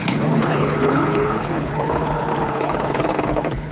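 A boat's engine running with a steady low hum, with faint voices over it.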